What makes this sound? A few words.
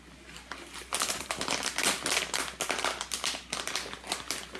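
plastic bag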